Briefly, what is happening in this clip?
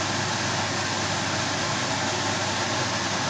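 Steady hiss with a low hum from a lidded pot simmering on the stove.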